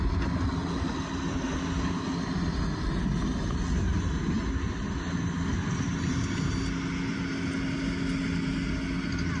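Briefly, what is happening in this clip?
A steady engine-like hum holding a constant pitch, over low rumbling noise, heard through a muffled, covered microphone.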